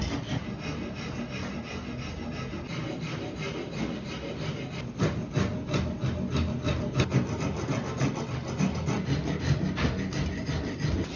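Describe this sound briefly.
A wood rasp scraping along the edges of a wooden hammer handle in repeated strokes.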